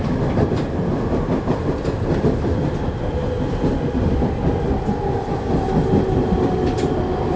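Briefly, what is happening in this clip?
A JR 209 series electric commuter train running, heard from inside a motor car: a steady rumble with wheels clicking over rail joints and a faint steady whine from the traction motors.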